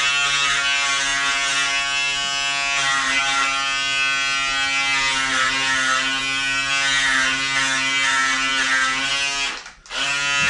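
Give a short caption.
Handheld electric shaver buzzing steadily as it is run over the neck.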